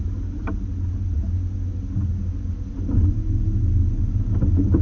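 Outboard motor running in gear as the boat is manoeuvred into its slip, a steady low rumble that swells for a couple of seconds midway.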